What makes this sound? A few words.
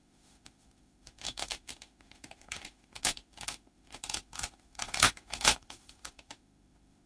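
packaging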